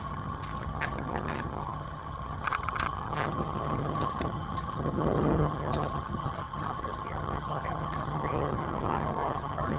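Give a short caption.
DJI F450 quadcopter's four brushless motors and propellers running steadily in flight, heard up close from the camera it carries, with one held tone.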